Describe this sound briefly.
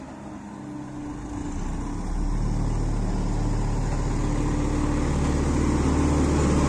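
Diesel engine of a Hamm tandem drum road roller running steadily with a deep hum, as it compacts fresh asphalt.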